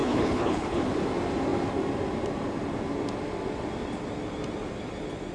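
Southern Class 313 electric multiple unit pulling away and receding, its running sound fading steadily.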